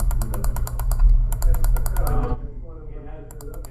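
Rapid, evenly spaced small clicks from a computer mouse being worked at the desk, about ten a second, in two runs and then a short burst near the end, over a steady low hum.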